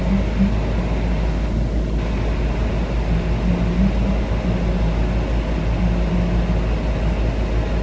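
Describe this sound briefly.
A steady low mechanical rumble with a faint hum, unbroken, with no distinct calls or knocks in it.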